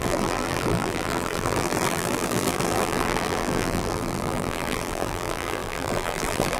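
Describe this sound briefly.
Small sea waves washing over a low concrete breakwater.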